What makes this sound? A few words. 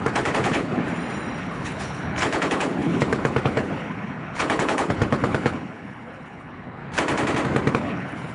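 machine gun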